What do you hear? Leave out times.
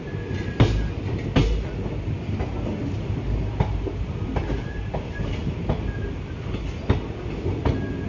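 Passenger express train running, heard from on board.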